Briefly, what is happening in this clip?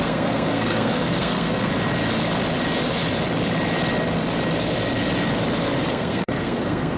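Mil Mi-24/Mi-35 "Hind" attack helicopter running on the ground with its rotors turning: a loud, steady turbine and rotor noise with a constant low hum.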